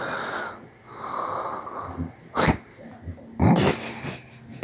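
Close breathing: two long breaths of about a second each, then a short sharp puff about two and a half seconds in and another breathy sound about a second later.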